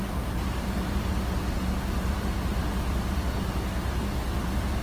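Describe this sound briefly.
Steady low hum inside a car cabin.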